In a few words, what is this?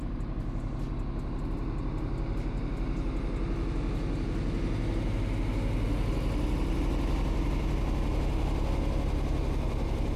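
engine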